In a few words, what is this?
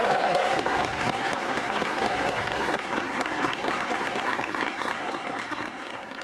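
applause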